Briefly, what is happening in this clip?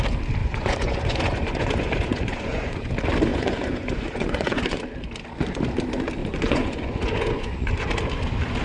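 Propain Tyee enduro mountain bike descending a dry, dusty dirt trail at speed: tyres rolling and scrabbling over the parched surface, with frequent sharp knocks and rattles from the bike over bumps and a steady rushing noise.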